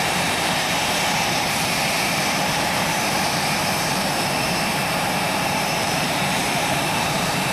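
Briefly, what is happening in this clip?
Twin Rolls-Royce AE 3007 turbofans of an Embraer ERJ-145 regional jet whining steadily at taxi power.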